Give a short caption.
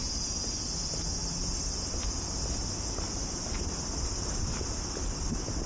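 Steady high-pitched chorus of chirring insects, over a low rumble, with a few faint ticks scattered through.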